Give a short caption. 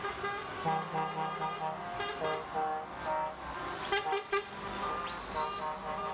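Semi-truck tractor units in a convoy driving past and sounding their air horns again and again, chords of steady tones starting and stopping over their engine noise.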